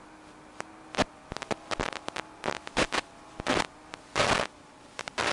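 Irregular crackling bursts of radio static over a faint steady hum on the audio of an analog FPV video link, starting about a second in and growing denser and louder toward the end. This is typical of the analog video signal breaking up as the quad flies low among trees.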